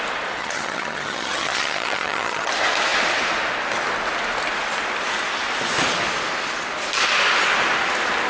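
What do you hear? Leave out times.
Ice hockey play on a rink: skates scraping the ice and sticks clacking on the puck in scattered sharp knocks.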